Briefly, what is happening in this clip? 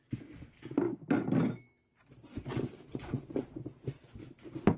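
Irregular knocks, thunks and scuffing handling noise, as of hardware and wood being handled while a closet rod socket plate is fitted.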